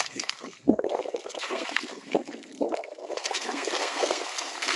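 Hands sloshing and squelching through shallow muddy water and soft mud, with irregular small splashes and one sharp slap of water about a second in.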